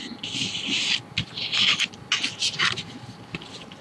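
A paper bill being folded and creased by hand: rustling and scraping of paper against fingers and the table, in a couple of longer strokes in the first two seconds, then shorter scratches and a few sharp crackles.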